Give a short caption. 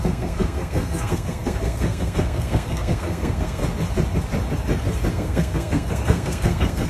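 Case steam traction engine chuffing steadily under heavy load in a fast, even exhaust beat as it pulls a 44-bottom gang plow.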